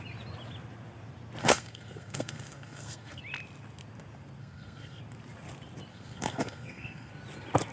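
Hand digging tool striking and scraping soil: a few sharp knocks, the loudest about one and a half seconds in, then several more in the second half, with light rustling between them.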